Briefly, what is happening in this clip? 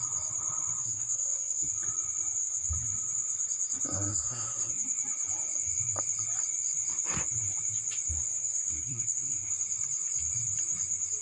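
Crickets chirping in a steady, high, pulsing trill, with a few short knocks and rustles now and then.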